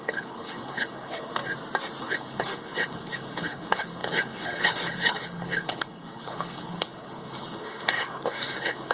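Wooden spatula scraping and stirring dry coriander powder around a hot earthenware pan, with irregular short scrapes and clicks. The powder is being dry-roasted.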